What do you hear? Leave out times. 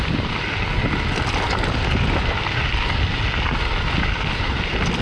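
Wind noise on the microphone over mountain bike tyres rolling on a gravel track, with the crunch of gravel and occasional clicks and knocks from the bike over bumps.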